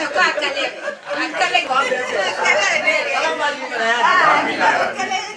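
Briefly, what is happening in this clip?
Several voices talking over one another: overlapping chatter, with no break.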